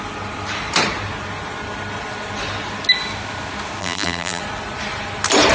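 Paper cup forming machine standing at idle with a low electrical hum, a few faint knocks and a short beep; about five seconds in it starts up, and a loud, dense mechanical clatter of its running mechanism begins.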